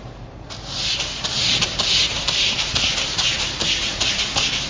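Handheld whiteboard eraser rubbed back and forth across a whiteboard: a rhythmic swishing about twice a second, starting just under a second in.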